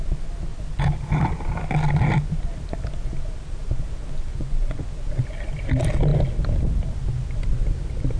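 Kayak paddling: two bouts of paddle strokes, a little over half a second in and again about five and a half seconds in, each with a knock on the hull and water splashing and dripping. A steady low rumble runs underneath.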